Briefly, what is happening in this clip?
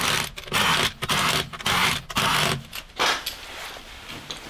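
Wheel bolts being threaded in and run down with a 17 mm socket wrench: a string of metallic clicks and scrapes.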